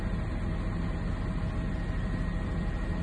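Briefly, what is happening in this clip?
Helicopter cabin noise.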